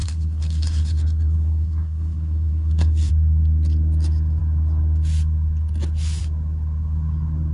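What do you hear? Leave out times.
Pointed steel calligraphy nib in an oblique holder scratching across paper in a series of short pen strokes, about seven of them, over a steady low hum.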